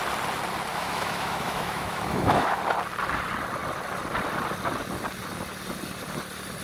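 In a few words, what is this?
vehicle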